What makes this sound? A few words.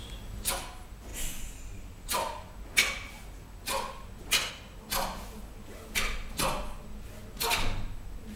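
uniform snap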